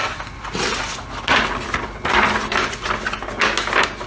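A sheet of diamond painting cover paper rustling and crackling as it is handled and laid over the sticky canvas, in several short bursts, the sharpest about one and a half seconds in.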